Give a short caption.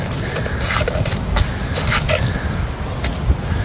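Scuffling, rustling and footsteps in long grass as handlers hold down an alligator, with wind on the microphone and scattered knocks.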